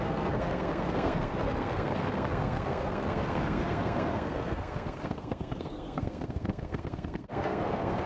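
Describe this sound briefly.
Wind buffeting the microphone on a moving motorboat, with the rush of water and engine noise underneath.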